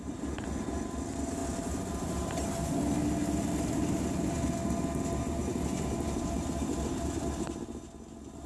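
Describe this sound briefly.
Norfolk Southern freight train rolling by, its covered hopper cars rumbling on the rails and its diesel locomotive running, in a steady mix with brief dips in loudness.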